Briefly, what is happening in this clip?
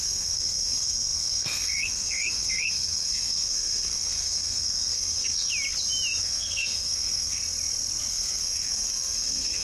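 A steady, high-pitched insect chorus, with birds giving short, downward-slurred chirps now and then, in small groups of two or three.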